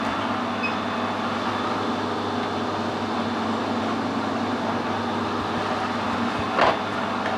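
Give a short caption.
Metal lathe.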